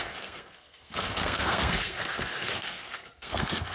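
Crumpled kraft packing paper rustling and crackling as hands dig through it in a cardboard box, with a brief lull about a second in.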